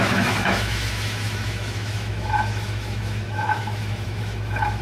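Chopped green beans frying in oil in a pan, a steady sizzle. There are two sharp clicks right at the start and three short faint squeaks later on.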